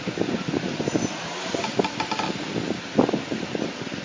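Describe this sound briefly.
PVC pipe tubes of a homemade finderscope being handled and slid together by hand: many short, irregular light knocks and rubs of plastic against plastic and the table, over a steady background hum.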